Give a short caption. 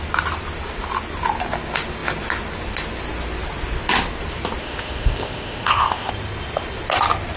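Small hard-plastic toy kitchen pieces being handled: scattered clicks, taps and rubbing.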